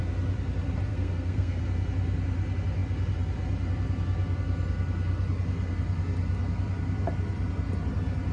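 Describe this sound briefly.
Steady low drone of a fishing trawler's engine running, unchanging throughout, with faint steady higher tones above it.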